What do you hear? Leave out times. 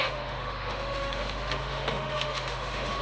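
Caterpillar D4 7U crawler dozer's diesel engine running under load while pushing through gorse.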